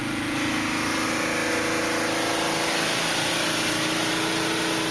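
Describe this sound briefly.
Mercedes 300SD five-cylinder turbodiesel running steadily at raised revs, around 3000 rpm, held up to burn off carbon during a diesel purge treatment.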